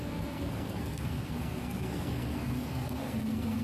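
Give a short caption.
Outdoor ambience recorded on a smartphone's built-in microphone.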